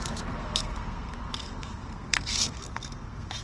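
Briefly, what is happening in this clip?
Metal hand trowel scraping and digging into gritty soil in a cinder-block planting hole.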